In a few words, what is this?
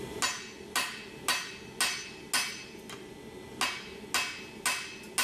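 hammer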